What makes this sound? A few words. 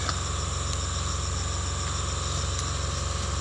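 insects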